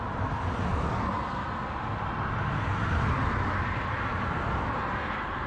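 Road traffic: cars on a multi-lane road approaching and passing. Their tyre and engine noise makes a steady rush that swells a little around the middle.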